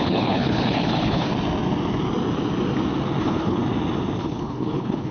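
Vintage brass liquid-fuel blowtorch burning, its flame giving a steady rushing noise.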